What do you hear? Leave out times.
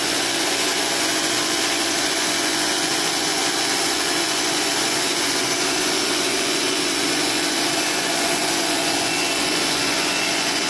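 An engine running steadily.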